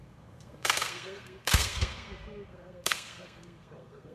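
Black-powder percussion rifle-muskets firing blank charges one after another in a ragged volley: a report about a second in, the loudest one just after, and a weaker one near three seconds, each with a short echo tail.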